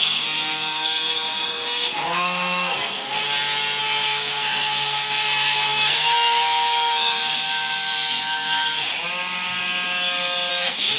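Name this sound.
robot arm motor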